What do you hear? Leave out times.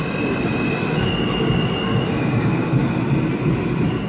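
New York City subway train pulling out of the station past the platform: a loud rumble of wheels on rail with a high whine that jumps in pitch a few times.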